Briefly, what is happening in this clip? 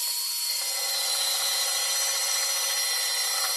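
Angle grinder cutting steel sheet in short passes, its whine dipping and rising as it loads up and stopping several times.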